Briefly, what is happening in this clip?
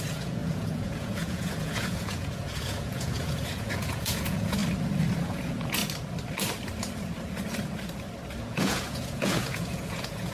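A sharp hand-held stone chopping at the base of a green sapling, each blow a sharp knock.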